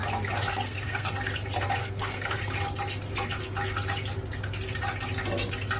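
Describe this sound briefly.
Skewered pork deep-frying in a pot of hot oil.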